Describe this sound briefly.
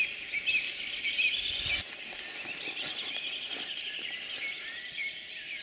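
A chorus of birds calling at once.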